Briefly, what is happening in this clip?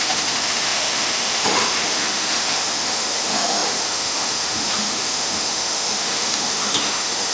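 Steady background hiss with a few faint, scattered clicks of steel suturing instruments, a needle holder and tweezers, handling suture thread on a plastic dental model.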